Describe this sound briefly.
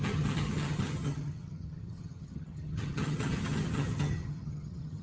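Double-stack intermodal freight train rolling past close by.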